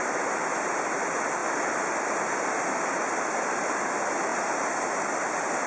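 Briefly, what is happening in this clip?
Waterfall cascading over rock: a steady, loud rush of falling water.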